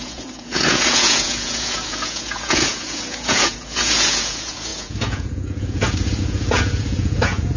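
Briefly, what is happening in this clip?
A metal hoe chopping and scraping into dry, hard soil, several separate strokes.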